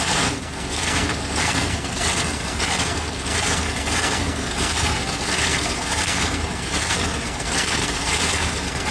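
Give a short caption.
Bullnose Ford pickup's engine cold-starting through open straight-pipe dual exhaust.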